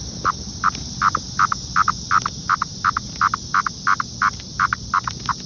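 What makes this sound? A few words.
cicada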